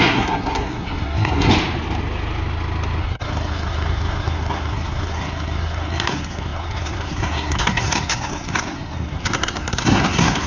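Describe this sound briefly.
Farm tractor's diesel engine running steadily while its front loader shoves into a wooden barn, with repeated cracks and crunches of splintering boards and timbers as the structure breaks apart.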